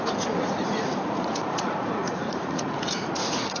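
Steady urban background noise outdoors, with a few faint light clicks from a folded electric fat bike being handled and lifted as it is unfolded.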